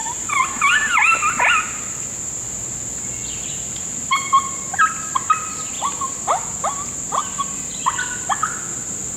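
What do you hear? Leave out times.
Steady high-pitched insect drone of the summer woods.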